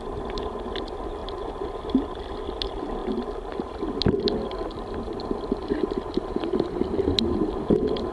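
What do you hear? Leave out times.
Muffled, steady underwater rumble recorded by a camera below the surface, with scattered faint clicks.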